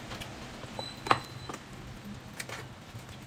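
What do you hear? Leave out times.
Large kitchen knife chopping through a raw chicken onto a wooden cutting board while it is deboned: a handful of sharp knocks.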